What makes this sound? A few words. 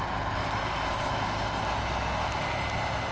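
combine harvester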